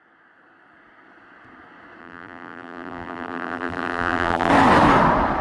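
A vehicle passing close by: a rushing sound that swells over about five seconds, peaks, then fades away.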